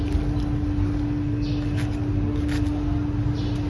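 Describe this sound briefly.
Small kitchen knife slicing into a peeled pineapple to cut out the eyes: a series of short, irregular scraping cuts, over a steady low hum.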